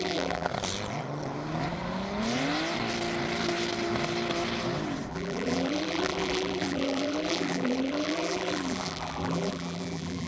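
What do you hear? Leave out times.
Turbocharged BMW E46 drift car revving hard over and over while sliding, its engine pitch climbing, holding and dropping again and again, with tyres skidding and squealing on the tarmac.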